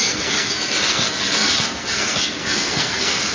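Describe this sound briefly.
Freight train's covered goods wagons rolling past, a steady rattle with the rapid clickety-clack of wheels over the rail joints.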